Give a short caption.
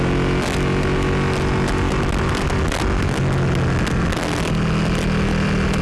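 Motorcycle engine running at riding speed, its revs rising and falling with gear changes, under heavy wind rush on the microphone.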